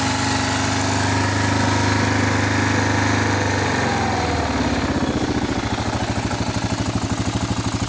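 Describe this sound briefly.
Kawasaki KLR650's single-cylinder four-stroke engine idling steadily, shortly after a cold start.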